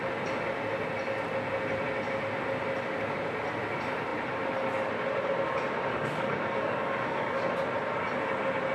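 Kingston hollow-spindle engine lathe running with its spindle and large chuck turning: a steady mechanical whir from the headstock drive with a constant hum-like tone.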